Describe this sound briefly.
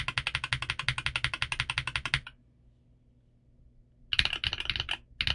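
Typing on an NK87 EE mechanical keyboard with a polycarbonate plate, Kiiboom Taro Cream Milk switches and dye-sub PBT Cherry-profile 9009 keycaps.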